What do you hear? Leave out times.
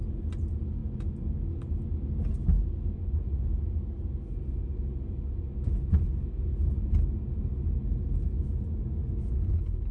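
Steady low rumble of a car's engine and tyres while driving, with a few brief clusters of short high ticks.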